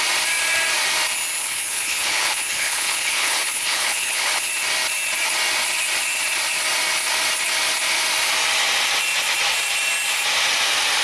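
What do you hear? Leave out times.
An angle grinder runs against metal, throwing sparks.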